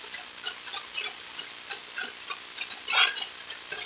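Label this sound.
ticking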